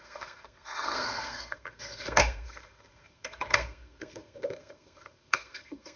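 Sheets of cardstock rustling and sliding against a plastic tab punch board, with two sharp clacks about a second and a half apart midway and a few lighter taps.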